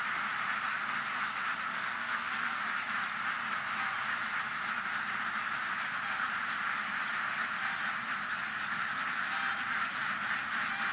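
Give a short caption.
A packed flock of thousands of domestic laying ducks quacking all at once, a steady, dense chorus with no pauses.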